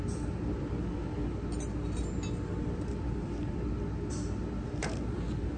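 Stainless steel surgical instruments clinking and clicking as they are handled, with a sharp click about five seconds in and several more near the end, over a steady low hum.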